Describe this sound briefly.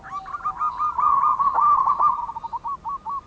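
Zebra dove (perkutut) cooing.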